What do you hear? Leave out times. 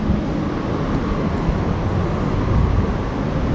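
Wind rumbling and buffeting on the microphone over a steady hiss of rain and distant street traffic.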